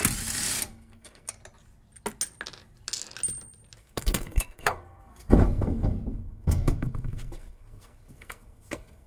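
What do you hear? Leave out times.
Cordless impact wrench hammering the lugs loose on a VW bus's rear wheel in about four short bursts, with metallic clinks of loosened lugs and the socket in between.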